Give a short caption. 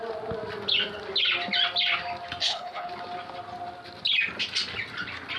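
A budgerigar bathing in a bucket of water, flapping its wings in the water in short splashy bursts.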